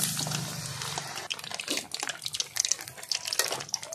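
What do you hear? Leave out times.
Battered bananas deep-frying in a pan of hot oil.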